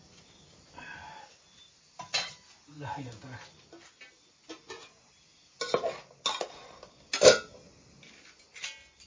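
Metal spoons clinking and scraping against metal plates and pots as food is served, with several sharp separate clinks, the loudest about seven and a half seconds in.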